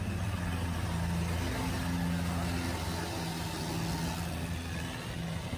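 Long-tail boat's engine running steadily as the boat passes close by, its long-shaft propeller churning up a spray of water.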